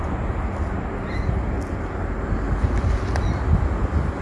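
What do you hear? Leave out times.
Steady outdoor background noise with a low rumble and a faint steady hum, with scattered faint small ticks through it.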